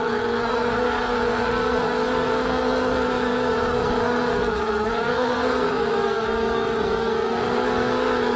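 Mini FPV racing quadcopter's electric motors and propellers whining steadily, several tones together, wavering slightly in pitch a couple of times, heard through the camera mounted on the quad.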